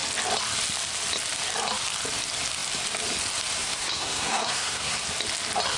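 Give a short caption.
Chicken pieces frying in oil in a black wok, a steady sizzle with the scrape and knock of a spatula stirring against the pan.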